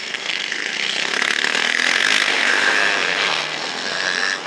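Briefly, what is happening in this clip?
Motocross bike engine running hard under the rider, surging and easing with the throttle through the track's straights and corners, heard from a helmet-mounted camera.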